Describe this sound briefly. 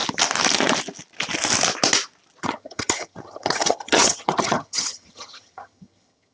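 Plastic wrapping crinkling and tearing in a run of irregular bursts as a sealed hockey card box is unwrapped.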